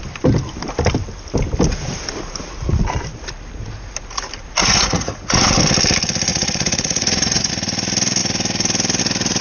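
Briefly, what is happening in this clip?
A few knocks and clatters.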